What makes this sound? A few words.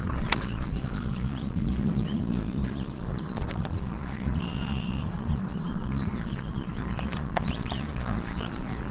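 birds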